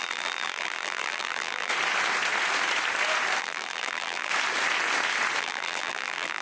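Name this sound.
applause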